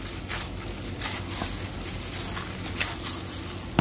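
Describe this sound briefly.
Hand kneading soft pizza dough in a plastic bowl: soft, irregular squishing and patting.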